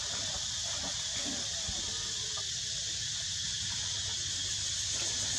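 Steady, high-pitched buzzing drone of an insect chorus, with a low rumble underneath.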